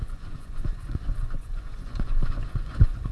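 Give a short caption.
Mountain bike being ridden over a rough dirt trail: a steady low rumble of wind and tyres on the microphone, broken by frequent knocks and rattles as the bike hits bumps.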